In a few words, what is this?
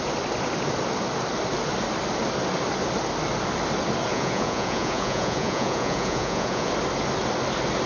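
ambience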